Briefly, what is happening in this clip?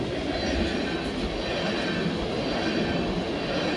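CPKC freight train cars rolling past on the rails: a steady rumble of wheels on track.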